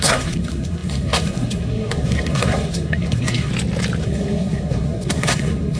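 Hoe blade digging into and scraping wet mud: a few squelching strikes and scrapes, the loudest about half a second in, over a steady low hum.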